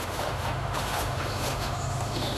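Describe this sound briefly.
Flattened cardboard being handled and tucked around the base of a corrugated metal raised bed: scattered rustles, scrapes and light knocks.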